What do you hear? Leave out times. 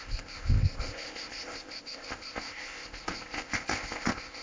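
Insects chirring steadily in dry summer grass, a high, fast-pulsing buzz. A few sharp knocks and low thuds stand out above it.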